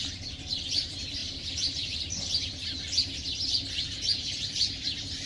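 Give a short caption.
A dense chorus of small birds chirping throughout.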